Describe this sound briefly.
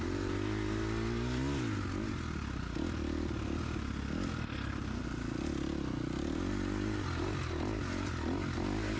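KTM dirt bike engine running hard throughout, revving up and down as the throttle is worked, with marked pitch rises a few times.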